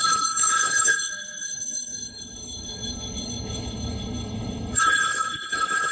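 Western Electric 500 rotary telephone's twin brass gongs ringing: two rings about four seconds apart, each a rapid clanging, with the gongs ringing on briefly after the first.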